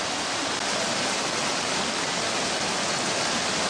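Swollen stream in flood rushing and churning over a low concrete weir: a steady, unbroken roar of white water.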